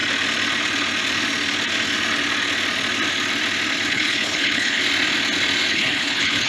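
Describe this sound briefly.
Crawler blast-hole drill rig drilling into rock: a loud, steady, unbroken noise of the rig's engine and percussive drill.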